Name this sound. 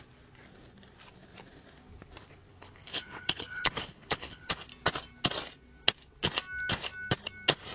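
rocks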